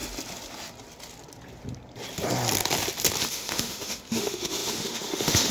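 Bubble wrap crinkling and crackling as hands handle a bubble-wrapped exhaust tip in a cardboard box. It is faint at first and grows louder and denser from about two seconds in.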